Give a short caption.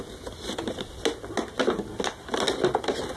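Clear plastic blister packaging and the cardboard box being handled: irregular crinkling, crackling and clicking of the plastic under the fingers, with a few louder bursts of crinkling.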